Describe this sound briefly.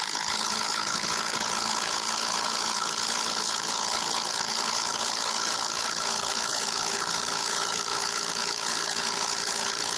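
DeWalt DCF885 brushed 20V impact driver hammering steadily as it drives a half-inch lag bolt into a 4x6 timber. It is really struggling under the load.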